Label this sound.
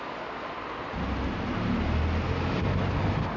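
wind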